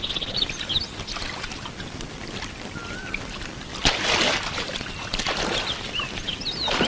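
Water splashing as a bather slaps the surface with her hands, three splashes in the second half, with birds chirping between them.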